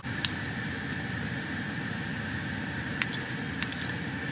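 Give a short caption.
Scattered sharp clinks and taps of a plate and utensils against a skillet as chicken breasts are laid back into a creamy mushroom sauce, over a steady background hum.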